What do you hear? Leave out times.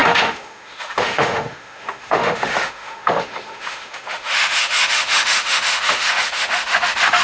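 Sanding on pine boards: quick, even rubbing strokes that hiss steadily.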